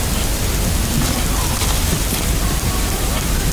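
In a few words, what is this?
gerbil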